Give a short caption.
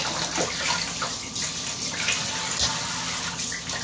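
Water running from a tap, steady.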